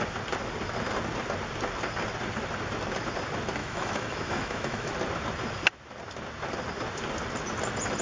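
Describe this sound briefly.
Steady rain falling: a dense hiss full of small drop ticks.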